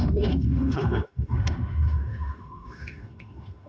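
Low rumbling handling noise on a phone recording as the phone is moved about inside a vehicle, with a voice trailing off at the start. The rumble breaks off briefly after about a second and fades out after about two and a half seconds.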